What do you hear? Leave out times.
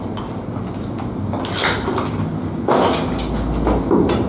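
About five sharp knocks and clatters of hard objects.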